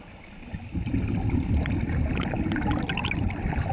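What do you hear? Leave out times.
Scuba diver breathing underwater through a regulator.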